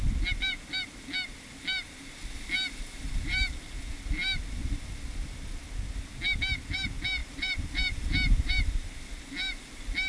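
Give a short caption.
Canada geese honking: short honks repeated in quick runs, with pauses between the runs.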